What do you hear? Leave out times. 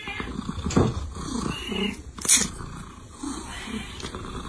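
Cat purring softly while its claws are trimmed with small pet nail scissors.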